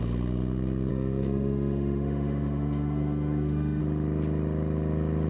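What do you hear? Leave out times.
Toyota 1JZ-GTE turbocharged inline-six breathing through a new titanium cat-back exhaust and dump pipe, loud and echoing in a garage. It fast-idles just after starting.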